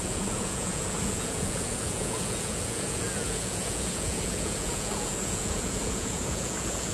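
Shallow rocky mountain stream flowing, a steady rushing water noise with a constant high-pitched hiss above it.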